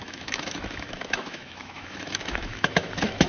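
Mountain bike rolling over a gravel track: steady tyre and riding noise, with scattered sharp clicks and rattles from the bike over bumps, more of them near the end.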